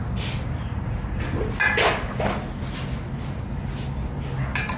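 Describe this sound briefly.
Steel sparring blades, a rapier and a jian, clashing in sharp metallic clinks and scrapes, scattered irregularly through the exchanges, sometimes two or three strikes in quick succession. A steady low rumble runs underneath.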